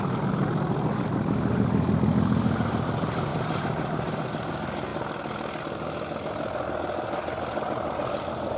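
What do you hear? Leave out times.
Two English Electric Class 37 diesel locomotives passing under power with a snowplough, their engines running hard.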